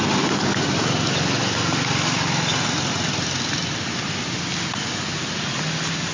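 Low, steady engine rumble of a motor vehicle, strongest near the start and slowly fading, with a single sharp click about four and a half seconds in.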